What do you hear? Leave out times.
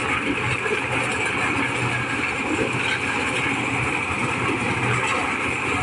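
Diesel-powered mobile corn sheller running steadily under load, its engine and threshing drum working as unhusked corn cobs are fed in and shelled.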